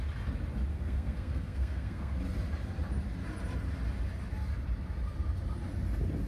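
Freight train of covered hopper cars rolling past, its steel wheels on the rails making a steady rumble.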